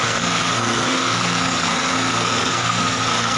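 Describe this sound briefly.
Heavy rain mixed with hail falling steadily, an even hiss, with a low steady hum underneath.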